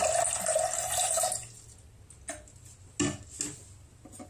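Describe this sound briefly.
Water poured from a bottle into an enamel mug.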